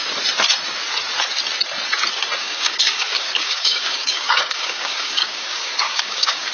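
Hailstorm precipitation falling: a steady rain hiss with irregular sharp ticks, several a second, of hailstones and drops striking the Nest camera housing and the ground around it.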